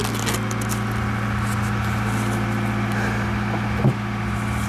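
An engine running steadily, with a single knock about four seconds in.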